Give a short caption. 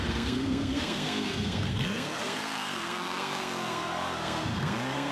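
Rock bouncer buggy engines revving hard.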